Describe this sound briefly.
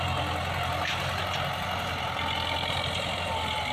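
Belarus tractor's diesel engine working under load as its front blade pushes earth.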